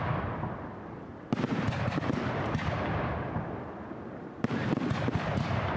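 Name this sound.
fireworks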